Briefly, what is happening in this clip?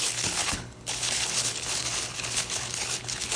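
Tissue paper and paper wrapping crinkling and rustling under the hands as a wrapped parcel is lifted out and handled.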